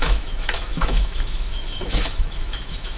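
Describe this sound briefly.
Scattered light taps and clicks as a cat paws about, over a steady low rumble.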